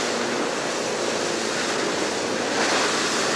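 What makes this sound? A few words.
noise and engine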